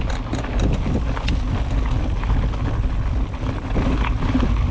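Mountain bike rolling over a rough forest trail, its tyres rumbling and the bike rattling with frequent sharp knocks, while wind buffets the camera microphone.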